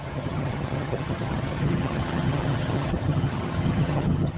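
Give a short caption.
Wind buffeting the camera microphone in an uneven low rumble.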